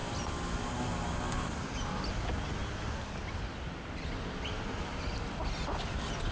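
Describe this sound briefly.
Wind buffeting the microphone in uneven gusts.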